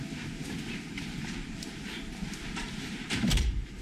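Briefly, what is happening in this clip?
Steady rumbling noise from a handheld camera carried at a walk.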